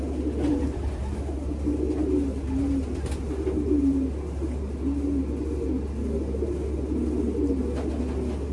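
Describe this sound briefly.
Many racing pigeons cooing without a break, their low coos overlapping one another, over a steady low hum.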